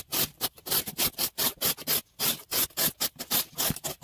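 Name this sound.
knife cutting cardboard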